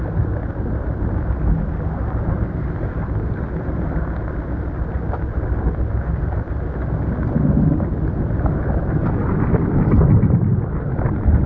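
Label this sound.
wind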